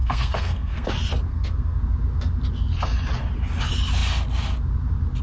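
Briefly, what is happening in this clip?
Large heavy pages of an oversized hardcover art book being turned and smoothed by hand.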